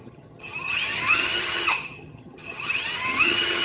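Electric drill run twice, each time spinning up to a steady whine and winding down, boring out the eyelet of a battery cable so it will take the larger battery bolt.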